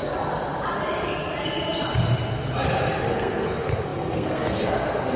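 Volleyball being bounced on a sports-hall floor, with a louder thud about one and a half seconds in, against background chatter and short high squeaks from shoes on the court.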